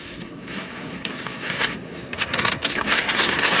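Paper sandwich wrapper being handled and crumpled, a crinkling, crackling rustle that grows louder over the last couple of seconds.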